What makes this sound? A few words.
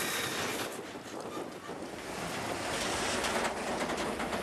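freight train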